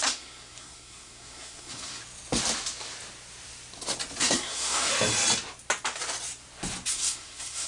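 Laser-cut wooden kit sheets being handled and shuffled on a bench: a few short knocks and scrapes as sheets are set down, slid against each other and picked up.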